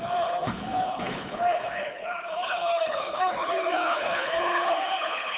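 Wrestling ring canvas slapped by the referee's hand for a pinfall count, three sharp slaps about a second apart, then many spectators' voices shouting together.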